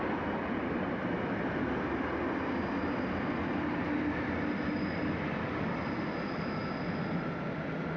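Passenger train of SBB coaches rolling steadily past on the station tracks, with a steady rumble of wheels and a faint high wheel squeal in the middle stretch.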